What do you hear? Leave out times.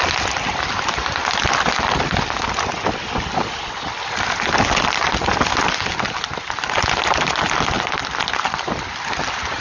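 Rain ticking on an umbrella's fabric right over the microphone, with storm wind rushing across it and swelling in several louder gusts.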